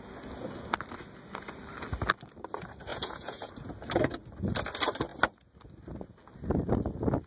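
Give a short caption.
Handling noise of a phone moved about inside a car: uneven rustling and bumping.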